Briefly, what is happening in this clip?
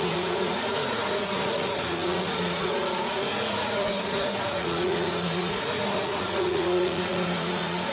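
Bagless upright vacuum cleaner running steadily with a high motor whine, its hose and brush attachment working carpet.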